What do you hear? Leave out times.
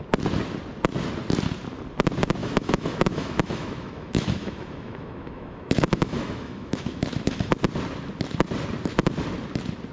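Fireworks display: aerial shells launching and bursting overhead in a dense, continuous run of sharp bangs and crackle, with a few brief lulls between volleys.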